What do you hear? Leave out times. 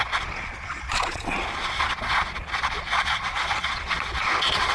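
A person breathing hard in uneven gasps, mixed with scrapes and sharp clicks, while fighting a hooked fish on a bent rod.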